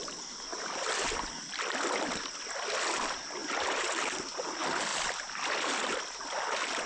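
Footsteps wading through shallow river water, a splashing stride about once a second, over a steady drone of crickets.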